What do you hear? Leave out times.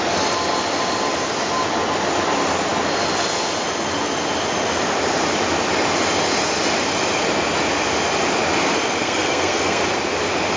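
JR East E235-series electric train running along a station platform: a steady rumble of wheels and traction motors.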